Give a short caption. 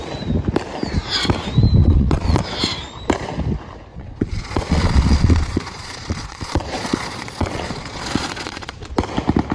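Fireworks display: aerial shells launching and bursting in quick succession, with many sharp bangs.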